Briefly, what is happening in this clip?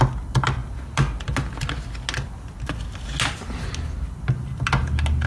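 Scattered light clicks and taps of a flathead screwdriver working the hold-down screws of an HEI distributor cap.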